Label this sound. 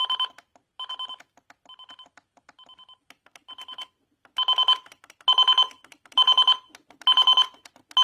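alarm clock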